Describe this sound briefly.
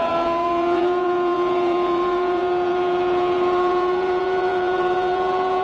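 Motorcycle engine held at high revs in a smoky tyre burnout.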